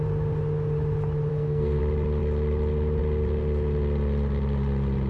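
Ferrari 430 Scuderia Spider 16M's 4.3-litre V8 running through an aftermarket Capristo exhaust with its valves open, heard close to the tailpipe. The car cruises at low, steady revs, and the note turns deeper and fuller about one and a half seconds in.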